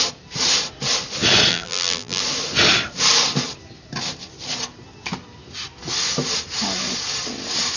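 A hand rubbing and turning a flatbread on a hot metal griddle plate, a run of quick swishes about two a second, then a cloth wiping across the bare metal top near the end.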